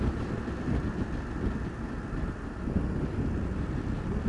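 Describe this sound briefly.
Wind rushing and buffeting over the microphone of a BMW F850GS Adventure motorcycle at road speed, with the bike's engine running steadily underneath.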